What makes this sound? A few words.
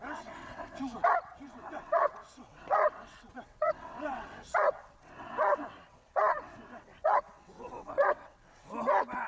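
dog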